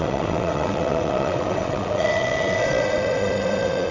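SMRT C751B train running, heard inside the carriage: a steady rolling rumble. About one and a half seconds in, a high whine of several steady tones joins it and fades out near the end.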